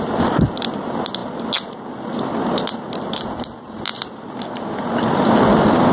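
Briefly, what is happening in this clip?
Green adhesive tape being pulled off its roll and wound around a flower stem.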